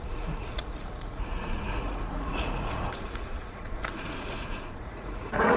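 Beaten egg with scallions frying in oil in a nonstick wok, a faint steady sizzle with a few light taps of a silicone spatula against the pan. A louder brief sound comes near the end.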